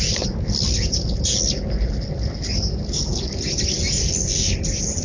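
Swiftlets twittering: a dense run of short, high-pitched chirps, several a second, over a low steady background rumble.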